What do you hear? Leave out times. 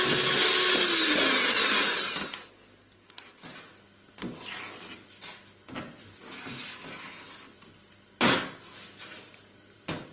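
Electric hand mixer beating thick ganache in a plastic bowl, running at a steady speed.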